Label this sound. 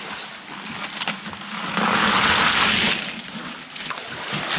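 pouring crabs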